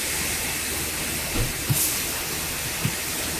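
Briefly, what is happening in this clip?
Farrier's hoof knife paring the sole of a horse's hoof: a few soft knocks and scrapes over a steady hiss.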